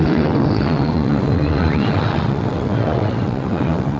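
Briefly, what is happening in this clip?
US Air Force Thunderbirds F-16 fighter jet landing.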